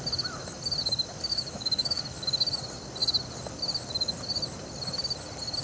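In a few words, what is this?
horse hooves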